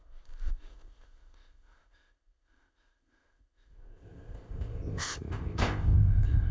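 Tense horror-film sound: after a quiet stretch, a low deep drone swells up from about three and a half seconds in. Near the end come two short, sharp gasping breaths.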